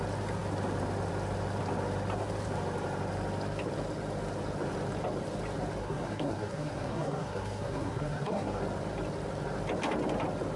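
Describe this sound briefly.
Steady engine-like hum.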